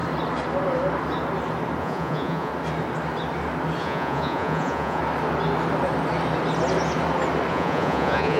Soundscapes > Urban
Some workers leaf blowing around my building regardless if there are leaves or not.
field-recording, noise-pollution, work, annoying, motor, noise, urban, fall, machine, city